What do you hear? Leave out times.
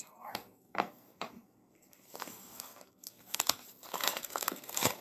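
Plastic cookie packaging being crinkled and handled in irregular bursts.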